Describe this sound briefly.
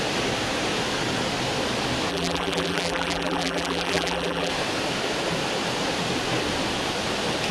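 Stream water rushing steadily, an even, unbroken hiss with no breaks or changes.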